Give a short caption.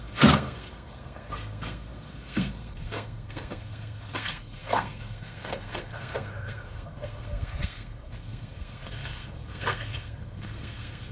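Steel shovel scraping on a concrete floor and dropping lumps of wet cement mortar.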